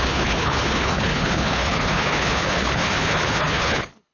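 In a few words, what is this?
stream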